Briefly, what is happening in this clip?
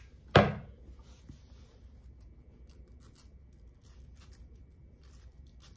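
Seasoning bottles being handled on a granite countertop.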